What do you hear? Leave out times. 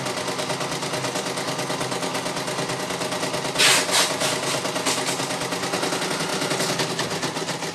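CNY E900 computerized embroidery machine starting up and stitching a design, its needle making a fast, even clatter.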